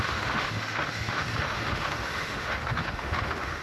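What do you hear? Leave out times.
Motorcycle engine running as it rides along the road, under a steady rush of wind on the microphone.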